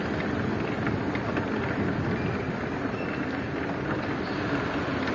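Steady outdoor wash of wind and ocean surf with no distinct events, growing a little louder near the end.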